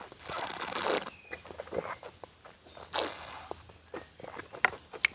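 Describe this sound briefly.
Mouth sounds of wine tasting: red wine held and worked in the mouth.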